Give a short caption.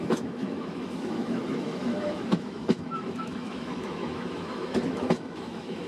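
Furka cogwheel steam train running along rack-rail track: a steady rumble from the moving train.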